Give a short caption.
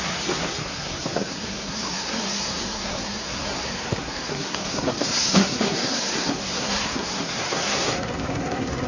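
Storm wind buffeting the microphone and heavy seas crashing and spraying over a ship's deck railing.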